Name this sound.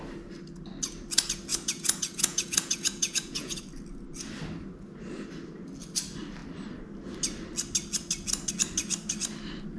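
scissors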